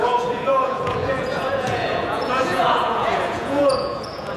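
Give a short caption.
Futsal ball being kicked and bouncing on a wooden sports-hall floor in a large hall.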